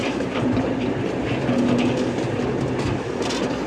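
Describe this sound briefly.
Ride-on miniature railroad train running steadily, heard from the passenger cars: a steady engine drone with the wheels clicking irregularly over the rail joints.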